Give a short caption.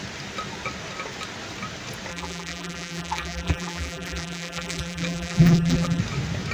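Steady rain falling during a thunderstorm, with scattered sharp ticks of single drops.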